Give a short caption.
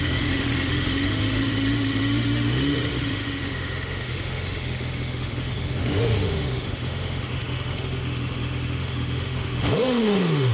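2013 BMW S1000RR inline-four engine idling with a rattle, its throttle blipped a few times so the revs rise and fall.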